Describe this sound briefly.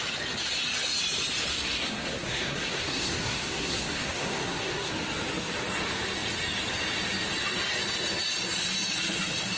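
Canadian Pacific diesel locomotive passing close by on a freight train.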